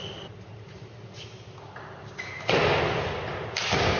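Table tennis ball clicking off paddles and the table in a rally, a few sharp pings over the first couple of seconds. These are followed by two loud rushing noises of about a second each near the end.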